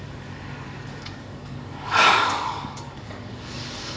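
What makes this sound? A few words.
breathing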